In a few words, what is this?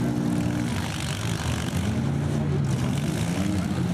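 car engine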